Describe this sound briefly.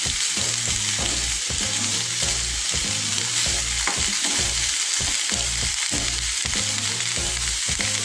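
Chopped vegetables stir-frying in hot oil in a pan, turned with a wooden spoon. Scattered clacks and scrapes as the pieces go in and are stirred.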